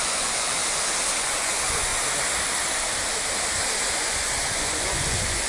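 Keila waterfall and the Keila River below it rushing, a steady even roar of water. A low rumble comes in near the end.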